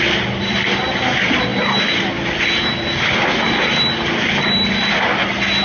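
Steady mechanical running noise with a low, even hum.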